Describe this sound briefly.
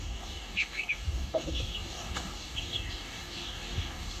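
Free-range backyard chickens clucking.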